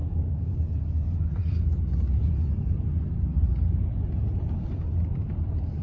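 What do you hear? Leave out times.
Steady low rumble of a car's engine and tyres on the road, heard from inside the cabin of the moving car.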